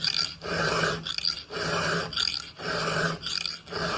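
Round chainsaw file rasping across a saw chain's cutter tooth in steady hand strokes, about one a second, five in all, each followed by a shorter scrape: the chain being sharpened by hand.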